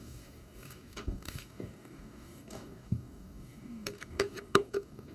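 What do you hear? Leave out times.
Small irregular clicks and taps of hands working the reinforced-polymer buttstock of a Magpul Hunter X-22 chassis while its screw is threaded back in by hand.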